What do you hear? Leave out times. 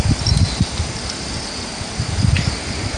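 Insects chirring steadily in the grass, a thin high drone, with irregular low gusts of wind buffeting the microphone.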